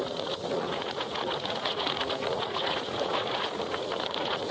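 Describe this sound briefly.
Jet ski engine running at a steady cruising speed, with the steady hiss of water spray off the hull.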